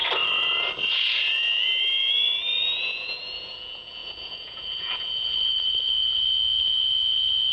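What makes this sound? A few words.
whistle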